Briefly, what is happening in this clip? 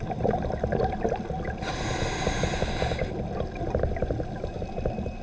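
A scuba diver breathing through a regulator, heard underwater over a steady low rushing. Exhaled air bubbles out in three louder bubbling swells, and two brief high hisses of inhaled air come between them.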